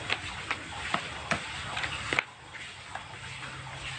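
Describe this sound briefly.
Hands squeezing and kneading wet, sticky banana-based carp bait dough in a plastic tray: squelching with many small sticky clicks and smacks, over a faint low hum.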